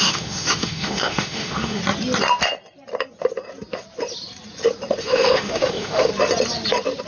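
Metal parts of a small electric motor's casing knocking and clinking as the motor is handled and taken apart by hand: a string of sharp knocks and clicks, the loudest about a second and two seconds in.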